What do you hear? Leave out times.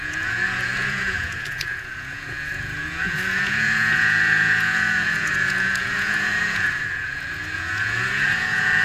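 Ski-Doo MXZ 600 snowmobile engine running under way.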